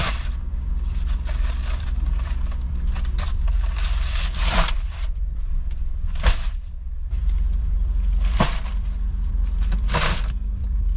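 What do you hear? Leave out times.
Shopping bags and boxes being loaded into a minivan: crinkling plastic packaging and about a dozen short knocks and thuds as items are set down, over a steady low hum.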